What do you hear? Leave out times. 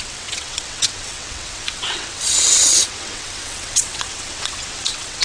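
A person chewing spicy tteokbokki rice cakes close to the microphone: wet mouth clicks and smacks at uneven intervals.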